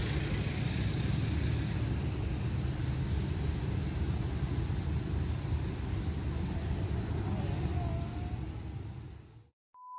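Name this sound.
traffic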